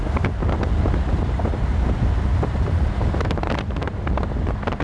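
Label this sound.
engine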